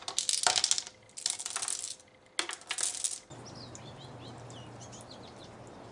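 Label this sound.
shishi-odoshi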